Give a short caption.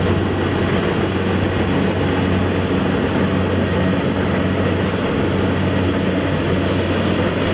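Rice combine harvester running steadily: a constant engine hum with an even wash of machinery noise over it.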